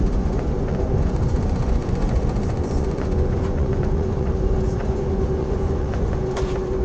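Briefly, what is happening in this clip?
Cabin noise inside a Boeing 747-400 landing: the steady rumble of engines and airflow on final approach.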